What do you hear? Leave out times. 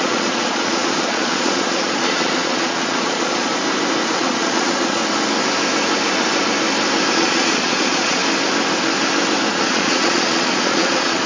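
Large CNC gantry plasma cutter cutting thick steel plate: the plasma arc gives a steady hiss with faint steady tones underneath.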